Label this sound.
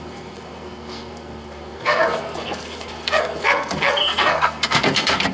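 dog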